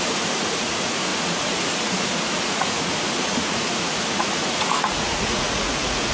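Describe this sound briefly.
Steady rushing of river water.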